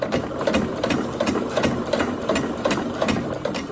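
Domestic electric sewing machine running at a steady speed and stitching a folded rolled hem, a rapid, even run of needle strokes.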